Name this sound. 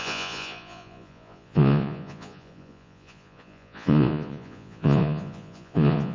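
thuds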